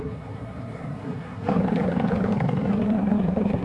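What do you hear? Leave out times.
Cummins N14 inline-six diesel of an International truck, heard from inside the cab while driving. Its note changes in steps several times, with two short dips where the engine eases off before pulling hard again, as the truck works through its 13-speed gearbox.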